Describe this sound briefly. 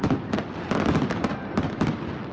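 Aerial fireworks display in a dense barrage: shells bursting in rapid, overlapping bangs and crackles that never let up.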